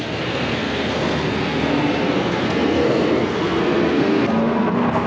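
Road traffic going past: a steady rush of vehicle noise that builds gradually, with an engine note that wavers about halfway through and then holds a steady pitch near the end.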